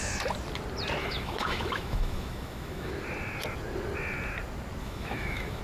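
A bird calling faintly in a run of short calls, roughly one a second, with two sharp clicks in between.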